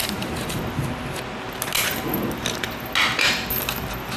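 Stiff vellum paper being handled and rolled into a cylinder and taped, giving several sharp crackles, the loudest about two seconds in.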